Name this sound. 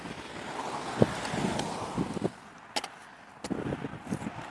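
road traffic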